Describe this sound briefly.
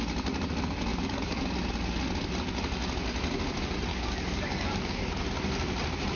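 Chevy 327 small-block V8 crate engine with a roller camshaft, running on an engine run stand.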